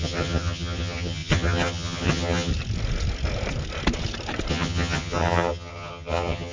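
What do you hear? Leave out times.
Mountain bike ridden fast down a rocky, rooty dirt trail: tyres running over dirt and stones, the bike rattling continuously, with sharp knocks as it hits rocks and roots.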